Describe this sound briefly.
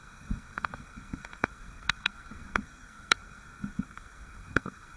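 Small boat underway on the water: a steady hum over a low rumble, with many irregular taps and splashes.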